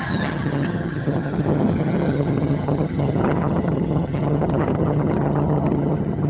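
Tractor diesel engine running hard under load as it drags a disc harrow through wet, heavy soil, with wind buffeting the microphone.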